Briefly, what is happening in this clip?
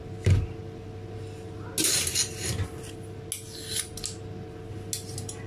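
Metal spoon scooping butter from a tub and knocking it off into a stainless steel saucepan of milk.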